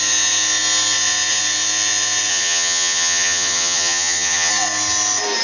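Milwaukee M18 FUEL 9-inch brushless cordless cut-off saw with a steel-cutting blade grinding through a steel T-post, with a loud, steady high whine and hiss. About five seconds in, the saw is let off and the blade spins down with a falling whine.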